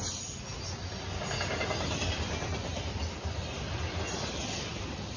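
Double-stack intermodal freight train's container-laden well cars rolling past at close range: a steady low rumble of steel wheels on rail.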